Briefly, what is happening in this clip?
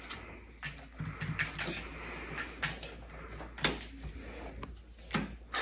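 Poker chips clicking and clacking together as a hand shuffles and stacks them, in irregular runs of sharp clicks.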